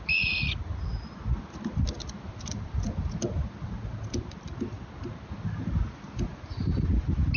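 A bird gives two short, steady whistled calls, one near the start and one near the end, with a few faint high ticks between them.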